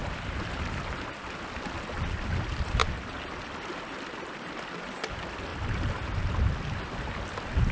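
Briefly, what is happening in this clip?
Small moorland brook running and babbling over rocks, a steady rush of water.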